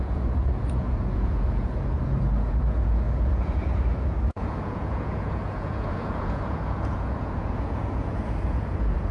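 Steady low rumble of road vehicle noise, cutting out for an instant about halfway through.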